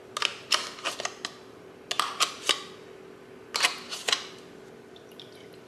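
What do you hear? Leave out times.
A metal spoon scraping and tapping inside a plastic yogurt cup, in three short clusters of clicks, over a steady hum.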